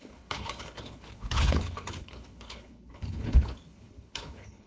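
A door being opened and a person stepping through it while carrying the phone: clicks, knocks and handling noise, with two heavy thumps, one about one and a half seconds in and one about three and a half seconds in.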